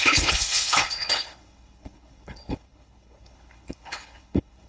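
A metal sheet pan clattering and scraping on the stovetop for about a second and a half as floured beef short ribs are tossed on it, with a metallic ring. A faint knock follows about four seconds in.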